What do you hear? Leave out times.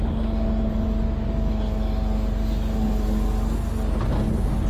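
Diesel engine of a Mercedes Arocs timber truck running steadily with a low hum, and several short knocks and clunks over it.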